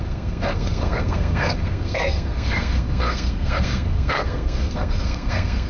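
A small dog huffing and puffing short breaths as it plays, a quick puff every second or so, over a steady low rumble.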